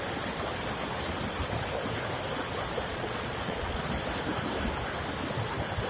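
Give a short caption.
Fast open stream running steadily, a continuous rushing of water.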